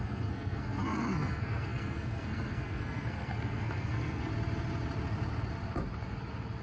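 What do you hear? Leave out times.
Freightliner M2's 6.7 Cummins straight-six diesel running at idle, a steady low hum.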